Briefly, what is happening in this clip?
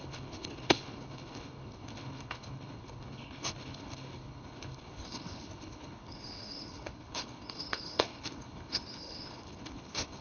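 Forest insects chirping.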